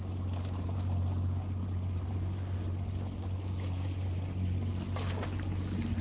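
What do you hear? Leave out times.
Boat's outboard motor idling steadily as the boat creeps along a trotline, with a few brief noises over it.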